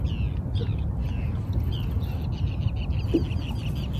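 A bird calling in a rapid series of short notes that each fall in pitch, over a steady low rumble.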